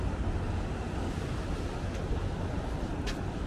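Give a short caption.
Outdoor city ambience: a steady low hum under an even hiss.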